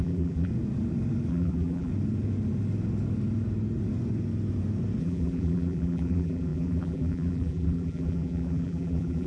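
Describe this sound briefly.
ATV engine running at a steady, even speed with a constant loud drone and no clear revving.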